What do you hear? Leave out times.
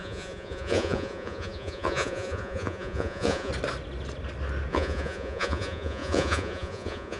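Tennis balls being struck by rackets in a rally on a clay court.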